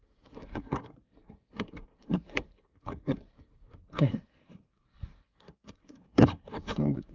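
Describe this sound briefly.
Irregular light clicks, taps and scrapes of a small screwdriver and hard plastic trim being pried around a car's interior door handle and door panel.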